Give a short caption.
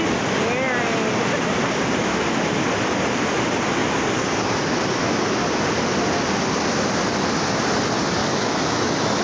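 Steady roar of Niagara Falls, a dense, even rush of falling water.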